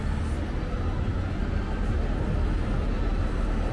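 Steady low rumble of city traffic, with no single event standing out.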